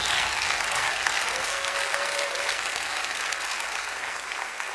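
Theatre audience applauding, the clapping slowly dying down.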